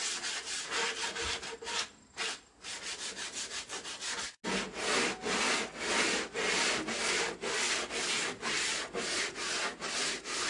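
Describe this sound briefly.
Wooden planks of a box being sanded by hand with sandpaper.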